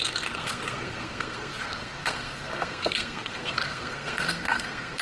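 Scattered sharp clicks of clay poker chips being handled at the table, a few at a time, over a low steady background hum.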